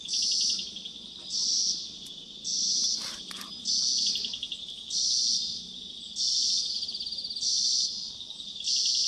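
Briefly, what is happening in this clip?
Insects calling: a steady high, pulsing trill underneath.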